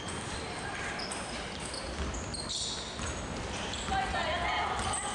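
Basketball game in a large, echoing sports hall: the ball bouncing on the wooden court as it is dribbled up the floor, many short high sneaker squeaks, and voices calling out from about three and a half seconds in.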